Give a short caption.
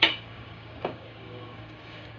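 A metal spoon clinking and knocking against a wooden bowl as sauce is stirred.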